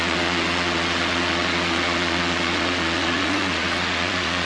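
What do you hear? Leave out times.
Jeep Cherokee XJ's 2.5-litre four-cylinder engine held at a steady 2500 rpm on a new Accel performance ignition coil, running very steady with no stumble or misfire.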